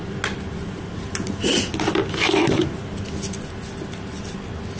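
Hands handling small cosmetic packaging and makeup palettes: a few sharp clicks and light rustling, loudest in two rustles around one and a half and two and a half seconds in.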